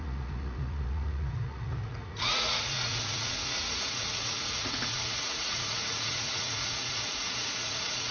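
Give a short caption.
Cordless electric screwdriver running in four bursts, backing screws out of a CB radio's metal case.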